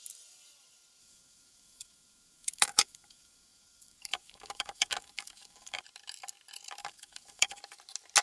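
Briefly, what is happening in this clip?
Irregular metallic clinks, taps and light rattles from an old rusty fireman's axe being handled and turned over on a plywood bench.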